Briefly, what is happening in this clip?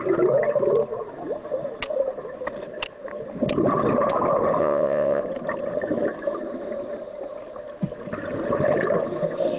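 Underwater sound of a scuba diver breathing through a regulator.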